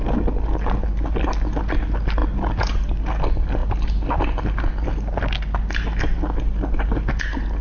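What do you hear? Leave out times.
Close-miked eating of boiled dumplings: biting and chewing with irregular wet mouth clicks and smacks, over a steady low hum.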